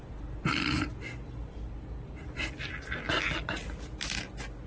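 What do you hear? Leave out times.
A cat pouncing and batting a small metal screw around on a wooden floor.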